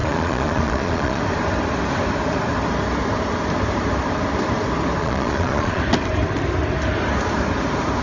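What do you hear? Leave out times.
Cling-film shrink packing machine running steadily.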